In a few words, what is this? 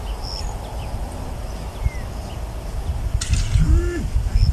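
livestock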